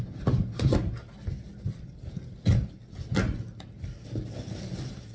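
Large cardboard box being pulled open and handled, with four sharp knocks and scrapes of cardboard.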